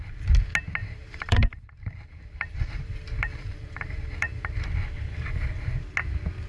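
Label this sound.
ski poles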